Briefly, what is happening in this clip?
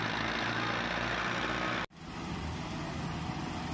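Heavy vehicle diesel engines running steadily.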